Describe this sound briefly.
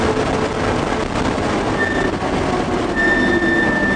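Air-cooled 3.3-litre turbocharged flat-six of a 1979 Porsche 930 Turbo, heard from inside the cabin on track, its pitch falling as the car slows and rising again under acceleration, several times over.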